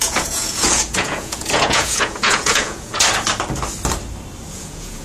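A clear plastic sheet crinkling and crackling as it is handled and lifted off a laptop's LCD screen, in quick irregular crackles that die down about four seconds in.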